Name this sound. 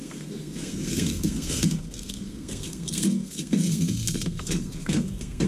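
appliance handling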